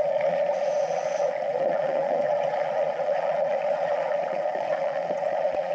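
Underwater ambience in a swimming pool, recorded with the microphone below the surface: a constant even hum, with faint bubbling from divers' exhaled air.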